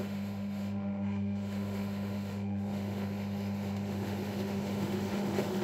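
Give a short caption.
Homemade plywood belt sander driven by a washing-machine motor, running with nothing on the belt. It gives a steady motor hum with the belt whirring over its rollers.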